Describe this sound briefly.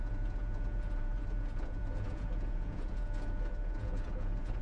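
Sany SY35U mini excavator's diesel engine running steadily under load.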